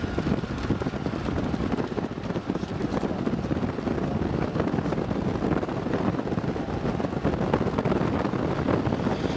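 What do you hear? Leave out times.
Gusty wind blowing across the microphone, a rough, steady rush.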